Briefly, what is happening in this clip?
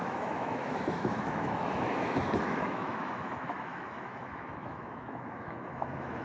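Street traffic: cars passing one after another, their tyre and engine noise swelling and fading.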